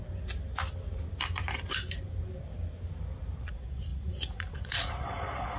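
Small scissors snipping paracord in a few short, sharp cuts. Near the end a loud sharp click is followed by a steady hiss that stops suddenly.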